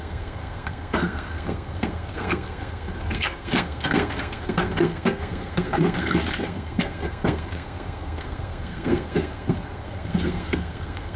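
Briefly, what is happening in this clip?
Irregular wooden knocks and light clicks as split firewood is handled and fed into a small titanium wood-burning stove, coming in clusters with pauses between. A steady low hum runs underneath.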